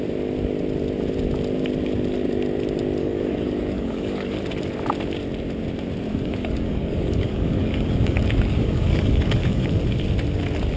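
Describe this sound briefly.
Wind and rolling tyre noise from a mountain bike riding a rough track, as picked up by a camera on the bike.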